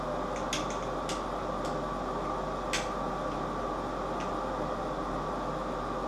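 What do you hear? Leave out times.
A steady mechanical hum with a faint constant whine in it. Over it come a few light clicks and taps of plastic bidet and toilet-seat parts being handled.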